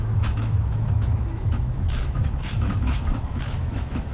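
Hand ratchet wrench clicking as bolts are tightened into a steel seat slider bracket. A few strokes come early, then a steady run of about four clicks a second from about halfway through.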